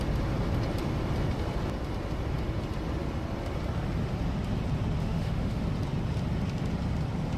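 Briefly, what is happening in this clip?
Steady road and engine noise inside the cabin of a moving car, an even noise that is heaviest in the low end.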